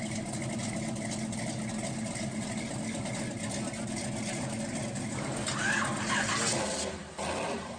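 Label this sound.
car engine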